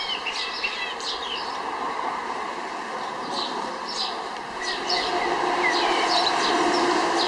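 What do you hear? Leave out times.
Outdoor ambience of many small birds chirping and twittering, with a few curling whistles, over a steady background rush.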